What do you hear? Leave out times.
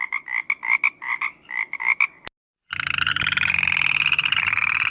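Frogs croaking.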